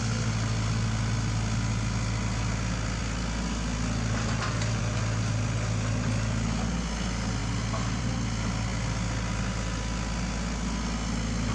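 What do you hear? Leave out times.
SANY SY75 mini excavator's diesel engine running steadily under load as the machine works.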